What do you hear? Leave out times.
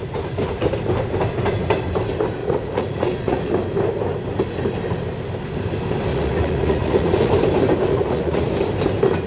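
Coal hopper cars of a freight train rolling past at close range.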